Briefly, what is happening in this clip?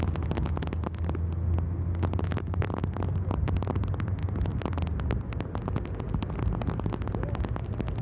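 Bus engine running with a low steady hum inside the cabin, under a dense, irregular crackle of heavy rain striking the window glass.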